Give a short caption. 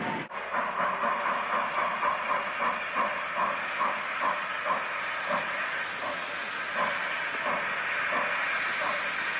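Two steam locomotives, an MZA 1700 and a green Mikado, double-heading a train and working steadily towards the listener.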